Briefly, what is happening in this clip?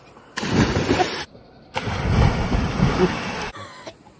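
Two loud bursts of rushing, splashing noise, each cut off abruptly: a cliff jumper plunging into a waterfall pool.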